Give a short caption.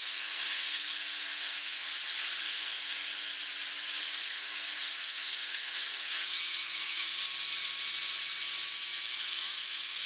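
Angle grinder running with its abrasive disc against the steel pincers: a loud, steady grinding hiss with a high motor whine. It jumps abruptly in pitch a few times.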